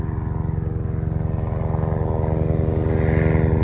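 Helicopter flying overhead, its rotor beating steadily and growing gradually louder as it approaches.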